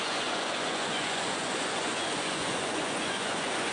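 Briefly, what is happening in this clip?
Ocean surf breaking on rocks: a steady rush of water.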